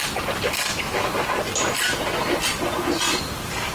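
A mouthful of white wine being tasted: about five short, hissy slurps of air drawn through the wine to aerate it on the palate.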